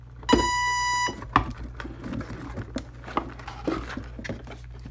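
A single steady beep, just under a second long, about half a second in: the electric speed controller's power-up tone as the 2-cell battery is plugged in. Scattered clicks and handling noise from the battery connector and the plane's fuselage follow.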